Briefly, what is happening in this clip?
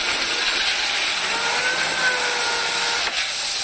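Compact Komatsu wheel loader working in loose gravel: a steady, hissing crunch of gravel under its bucket and tyres.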